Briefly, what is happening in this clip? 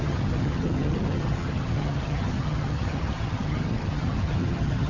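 Steady rain with low, rolling rumbles of thunder that swell and fade several times.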